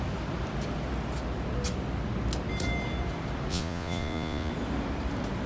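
KONE elevator arriving at the landing: a sharp click with a brief high beep about two and a half seconds in, and a second short beep about a second and a half later, as the car doors slide open. A steady low background rumble runs underneath.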